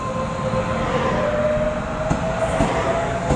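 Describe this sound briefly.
Taiwan Railways EMU500 electric multiple unit running past along the platform: a motor whine that rises in pitch in steps as the train gathers speed, over a rumble from the cars. Sharp clicks, often in pairs, come as the wheels pass over rail joints.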